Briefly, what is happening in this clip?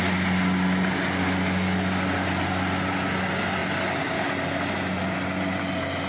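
Kubota DC-70 Pro combine harvester running while it cuts and threshes rice: a steady low engine hum under a broad mechanical noise.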